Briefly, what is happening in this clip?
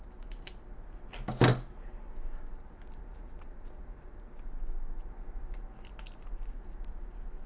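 Scissors cutting into the clear plastic shrink-wrap on a heart-shaped toy container.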